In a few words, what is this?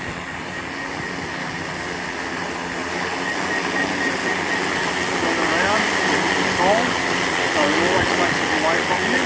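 drone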